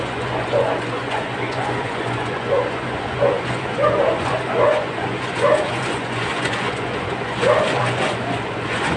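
Plastic courier pouch crinkling and rustling as it is cut open with scissors and handled. Short, low calls repeat every second or so behind it, over a steady low hum.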